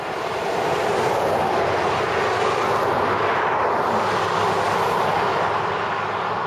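A car overtaking on the highway: a rush of tyre and road noise that swells over about a second, holds for several seconds, then slowly fades as the car draws away.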